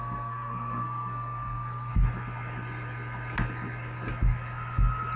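A steady low electrical hum with a faint high whine under it. In the second half come four short thumps, one of them a sharp click: keys struck on a computer keyboard as the input values are typed in.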